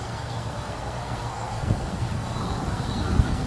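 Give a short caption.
Outdoor ambience: a steady low hum with a few faint, brief bird calls over it.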